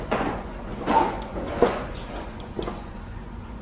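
Plastic front bumper cover of a BMW E90 being worked loose and pulled forward off the car, giving a few separate plastic clicks and knocks, the sharpest a little under two seconds in.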